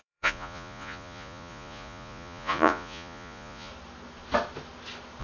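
A few separate knocks and thuds, about a second or more apart, over a steady low hum, in a small room. A click and a brief dropout at the very start mark an edit.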